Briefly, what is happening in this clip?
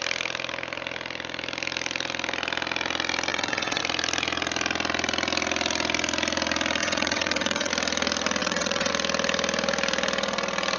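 The 1923 English Electric Wren's tiny 398cc ABC flat-twin motorcycle engine turning its propeller in a low flypast. The engine note grows louder as the aircraft comes past and its pitch bends as it goes by.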